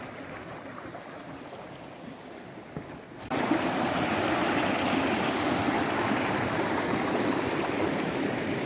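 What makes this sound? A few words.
stream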